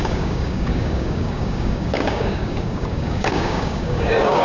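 Tennis ball struck by racquets during a rally on a grass court: three sharp pops, the last two about a second and a half apart. Near the end the crowd breaks into loud cheering.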